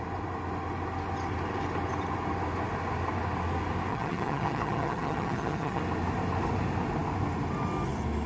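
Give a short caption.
Heavy diesel earthmoving machinery, bulldozers and dump trucks, running with a steady low engine drone.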